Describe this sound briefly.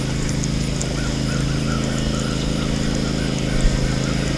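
Zebco spincast reel cranked steadily to retrieve the line: a fast, even clicking whir from the reel's gears.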